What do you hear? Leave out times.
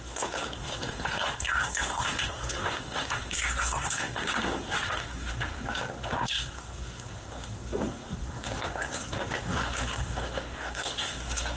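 Close-miked eating of a large steamed dumpling: biting and chewing with many short, wet mouth clicks and smacks, and now and then chopsticks tapping the dishes.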